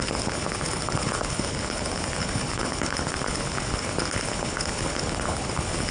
Sound effects > Other
Candle. Fire. Match
Burning candle Recorded that sound by myself with Recorder - H1 Essential
Fire, Match, Candle